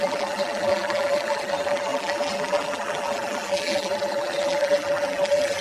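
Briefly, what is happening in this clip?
AGARO Rapid 1000-watt wet and dry vacuum cleaner running steadily with a constant whine, sucking dust off a tiled floor through its floor nozzle.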